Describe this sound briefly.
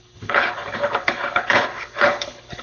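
A spice shaker being shaken and the aluminium foil lining of a baking pan crinkling as it is handled, in irregular bursts. Several sharp knocks fall between the bursts.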